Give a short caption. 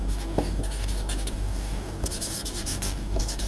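Felt-tip marker writing on paper: a run of scratchy strokes with small ticks as the tip touches down and lifts, over a steady low hum.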